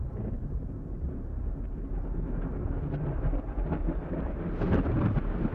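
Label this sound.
thunder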